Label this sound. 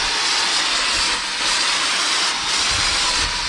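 paint sprayer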